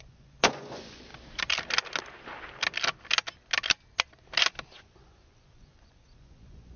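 A single rifle shot about three quarters of half a second in, from a Remington 700 bolt-action rifle in a JAE-700 G4 chassis. It is followed by a quick run of sharp metallic clicks and clacks as the bolt is worked to eject the spent case and chamber the next round.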